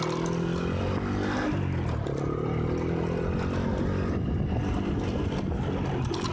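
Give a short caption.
Four-wheeler (ATV) engine running while it is ridden.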